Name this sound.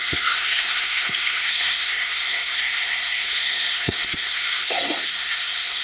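frying food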